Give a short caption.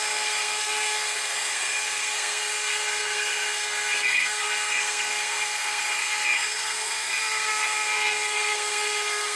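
CNC router spindle whining steadily as a 1/4-inch flat end mill cuts the profile through 3/4-inch bamboo plywood, with small rises and falls in the cutting noise.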